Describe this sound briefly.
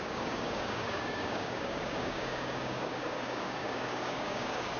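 Surf and the wash of a boat's wake, with the steady hum of a single Suzuki 140 hp outboard running at speed underneath.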